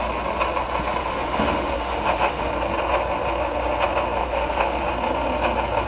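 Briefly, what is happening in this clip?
Bell & Howell Filmo Master film projector running: its motor and mechanism make a steady, rapid clatter.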